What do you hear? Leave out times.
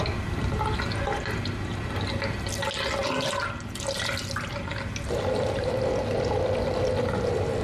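Water running steadily from a bathroom tap into the sink.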